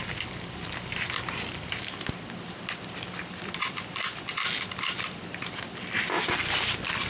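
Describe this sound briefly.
A mini Phillips screwdriver backing small screws out of a laptop hard drive's metal mounting bracket. It makes irregular light clicks and ticks of metal on metal, with short spells of handling rustle.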